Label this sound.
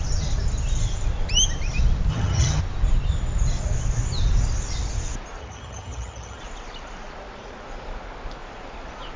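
raven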